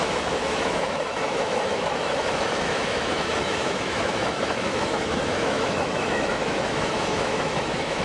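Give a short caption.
Freight train cars (tank cars, covered hoppers and boxcars) passing at speed: a steady, unbroken noise of steel wheels running on the rails.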